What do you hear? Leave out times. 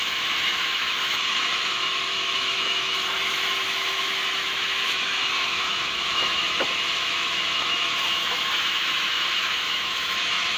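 Sawmill band saw running and cutting rubberwood planks: a loud, steady rasp of the blade through the wood over the machine's hum.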